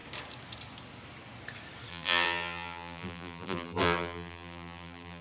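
A few light clicks, then two loud scraping clatters about a second and a half apart, each trailing off, over a steady low hum.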